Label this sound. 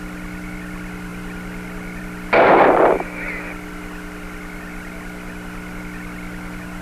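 radio link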